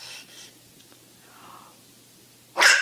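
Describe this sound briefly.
A toddler laughing in three loud, high-pitched bouts, each opening with a short sharp burst, with faint small vocal sounds in between.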